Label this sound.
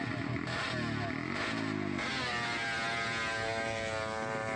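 motorcycle engine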